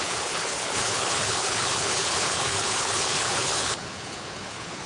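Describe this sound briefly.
Small waterfall cascading over rock into a pool.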